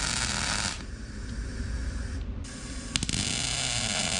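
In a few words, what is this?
welder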